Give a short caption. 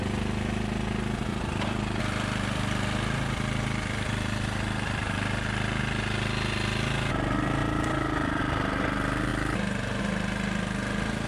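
Small gas engine of a portable generator running steadily, with an all-in-one printer working over it and feeding out a printed sheet. The mix shifts several times as the printer goes through its stages.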